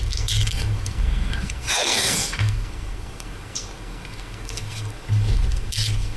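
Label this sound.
tape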